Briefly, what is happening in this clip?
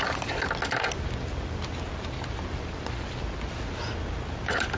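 Hands working with paper journal signatures, a pencil and clothespins: scattered sharp clicks, taps and short rustles of paper, in a few clusters over a steady low hum.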